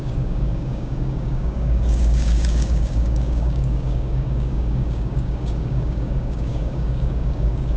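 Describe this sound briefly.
Diesel engines of an ASD tug running steadily under load, a low rumble.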